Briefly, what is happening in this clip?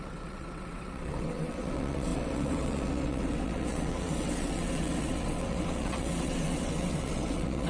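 Diesel engine of a JCB backhoe loader working close by, loud, with a few sharp clanks.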